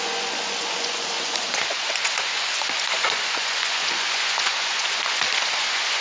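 Steady rain: a constant hiss with many irregular sharp taps of single drops landing close by.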